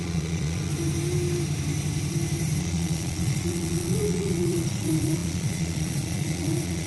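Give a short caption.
A voice humming a slow tune in short, slightly bending notes, over a steady low rumble.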